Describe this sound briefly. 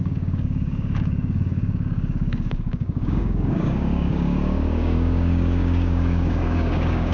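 Helix 150 go-kart's 150cc four-stroke engine running as the kart is driven, its pitch rising and falling with the throttle.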